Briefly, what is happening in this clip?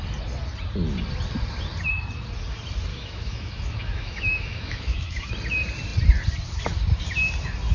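Outdoor field ambience.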